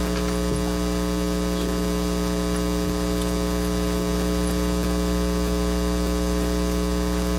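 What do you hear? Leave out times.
Steady low electrical mains hum on the audio feed, unchanging throughout.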